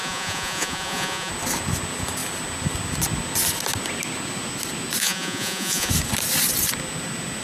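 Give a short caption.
Outdoor ambience with scattered short bird chirps and sharp clicks, over a steady faint high-pitched tone.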